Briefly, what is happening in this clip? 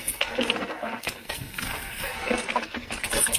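Mountain bike descending a dry, dusty dirt trail: tyres crunching over dirt and rocks, with constant rattling and knocks from the bike over the bumps.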